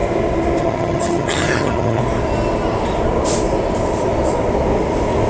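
Singapore Downtown Line MRT train running between stations, heard from inside the carriage: a steady rumble with a constant hum. A few brief hisses come about one and three seconds in.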